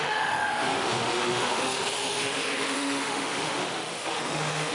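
Formula Truck race trucks passing on the circuit, their big diesel engines running loudly and steadily.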